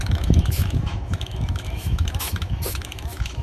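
Aerosol can of primer spraying in short hissing bursts, about two a second, over a low rumble of wind on the microphone.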